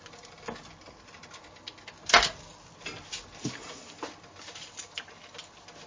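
Lid of an OptiGrill Elite contact grill coming down onto a sandwich with a single knock about two seconds in, among light clicks and taps of hands working at the grill.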